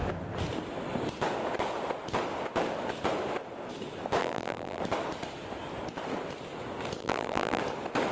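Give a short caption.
Diwali fireworks and firecrackers going off in dense, continuous crackling and popping.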